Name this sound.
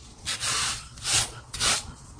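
grinding stone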